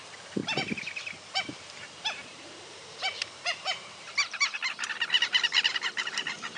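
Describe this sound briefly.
Black-necked stilts calling.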